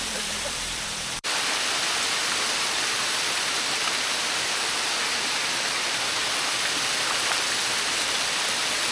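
Steady rush of small waterfalls spilling into a spring-fed pool, with a few light splashes in the second half as a person wades in.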